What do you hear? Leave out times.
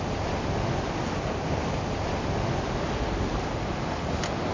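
Rough sea surging and breaking against a rocky shore, with strong wind buffeting the microphone.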